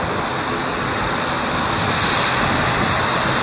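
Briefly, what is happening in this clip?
ATR 72-600's two Pratt & Whitney PW127 turboprop engines running as the airliner taxis close by and turns around on the runway.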